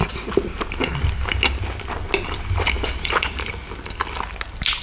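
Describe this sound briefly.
Close-miked eating: a person chewing and biting food, with many short, sharp mouth clicks and smacks coming irregularly throughout.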